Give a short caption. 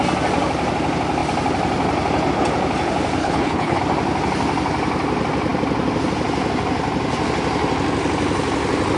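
BRRI-model paddy drum thresher running steadily under power while rice stalks are fed into it: a loud, continuous machine drone with no breaks.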